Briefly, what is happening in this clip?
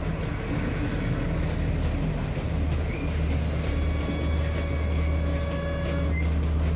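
Diesel passenger train running over a stone viaduct.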